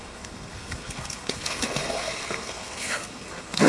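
Dogs splashing as they wade and swim in shallow pond water, with one loud, short sound just before the end, most likely a single dog bark.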